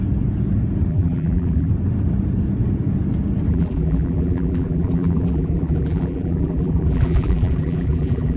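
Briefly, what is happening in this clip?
Cabin noise of an Airbus A330-200 touching down and rolling out on the runway: a loud, steady low rumble of engines, airflow and wheels.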